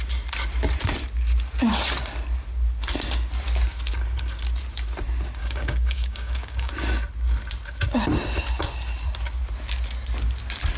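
Blue painter's tape and the paper pattern being peeled off a painted wooden board in irregular short rips and crackles, the peeled tape scrunched up in the hands. The loudest rip comes about two-thirds of the way through.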